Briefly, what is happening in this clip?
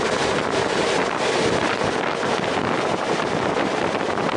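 RIB speedboat running fast across open water: a steady engine drone under heavy wind buffeting on the microphone and the rush of water against the hull.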